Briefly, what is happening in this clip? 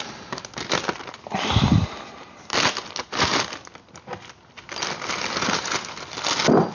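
Clear plastic bag crinkling and rustling in irregular bursts as hands handle it and put parts into it.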